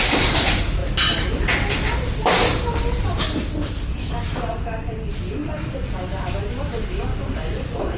aufnahme im foyer des bades
project: : resonanzen - neanderland - social ambiences/ listen to the people - in & outdoor nearfield recordings
hallenbad am lavalplatz, 21 April, 17:45